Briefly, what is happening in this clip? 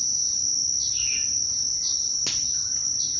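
Steady high-pitched insect drone in a forest.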